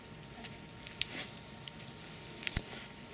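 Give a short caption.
Gloved hands pressing and smoothing a strip of medical tape over cotton wool on the arm: faint rustling and handling noise.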